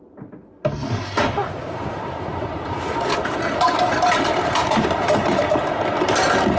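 A sudden loud rushing, rattling noise breaks in about a second in, thick with clicks and clatters, and slowly builds.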